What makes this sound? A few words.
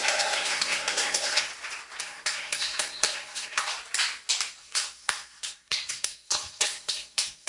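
clapping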